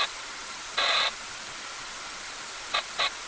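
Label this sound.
static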